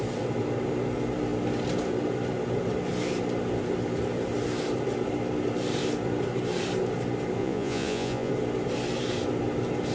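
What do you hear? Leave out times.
Steady electric motor hum.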